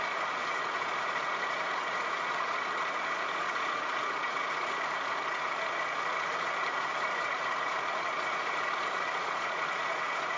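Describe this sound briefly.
Vertical milling machine side-milling a plastic block with a 7/16-inch two-flute uncoated carbide end mill in a climb cut. The spindle and cutter make a loud, steady noise with a clear high tone.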